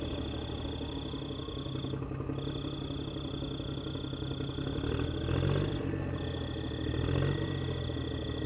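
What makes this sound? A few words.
toy motor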